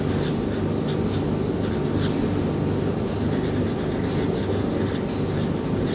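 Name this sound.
marker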